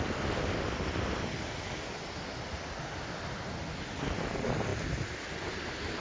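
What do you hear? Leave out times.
Sea surf washing against a rocky shore, rising and falling in slow swells, with wind rumbling on the microphone.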